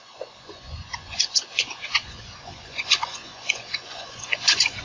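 Computer keyboard being typed on: a dozen or so faint, sharp key clicks in an irregular run.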